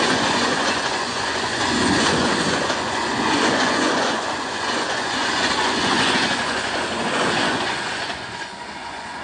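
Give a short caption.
Shatabdi Express running through at about 112 km/h.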